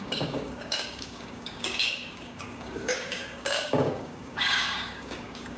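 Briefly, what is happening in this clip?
Plates and cutlery clinking and clattering as food is eaten.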